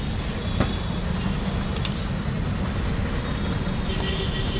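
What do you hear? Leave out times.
Steady low rumble of street traffic, with two sharp clicks.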